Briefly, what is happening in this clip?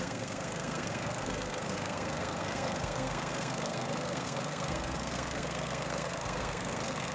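Walk-behind sickle-bar grass mower with a 7 HP petrol engine running steadily as it cuts through tall grass.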